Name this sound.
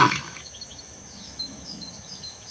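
horse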